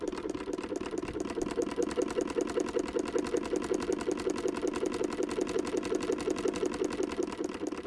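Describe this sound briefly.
Sewing machine running steadily.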